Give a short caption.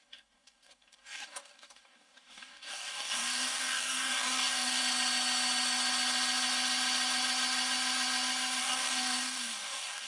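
Power drill turning a left-handed bit into a broken steel timing-cover bolt.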